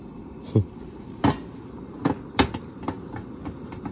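Metal hot sandwich maker clanking against a gas stove's pot supports as it is flipped over: a string of sharp metal knocks, the loudest in the first three seconds, then lighter clicks.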